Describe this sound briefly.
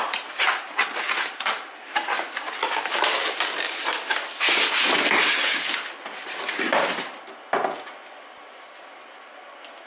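Unboxing handling sounds: a cardboard box being turned and opened, with sharp knocks and clicks, and paper leaflets and plastic wrap rustling.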